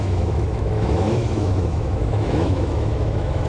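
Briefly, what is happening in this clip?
Supercharged Yamaha YXZ1000R side-by-side's three-cylinder engine running under way, heard from inside the cab, its revs rising and falling, with a few short knocks.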